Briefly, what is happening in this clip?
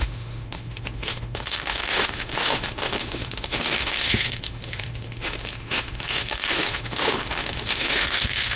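Foil trading-card pack wrappers crinkling and tearing as packs are ripped open and the cards inside are handled.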